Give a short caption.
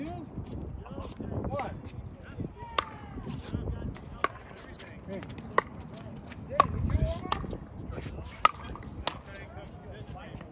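Pickleball rally.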